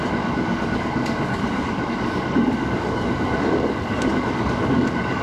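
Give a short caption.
JR East 701-series electric train running at speed, heard from inside the passenger car: a steady rumble of wheels on the track with an even hum running through it.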